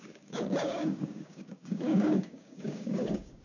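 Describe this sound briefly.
A packed fabric camera bag being handled and closed up: a series of separate rustling, scraping bursts with short gaps between them.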